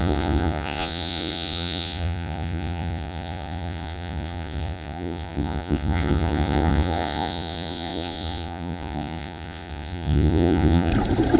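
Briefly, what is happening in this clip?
Scuba diver breathing through a regulator underwater.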